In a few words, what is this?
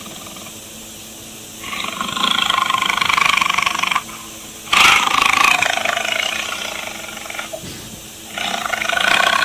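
tiger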